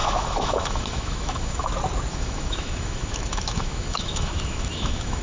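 A hooked bass splashing at the water's surface at the start, followed by scattered light clicks and ticks as the fish is brought up and swung aboard.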